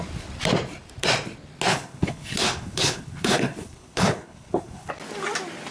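Sharp wood-on-wood knocks, about two a second, as a wooden strip is tapped and set against a softwood board; they stop about five seconds in.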